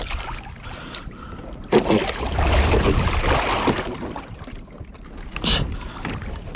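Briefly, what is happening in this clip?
Water splashing and sloshing against a kayak hull as a large gaffed wahoo thrashes at the surface alongside.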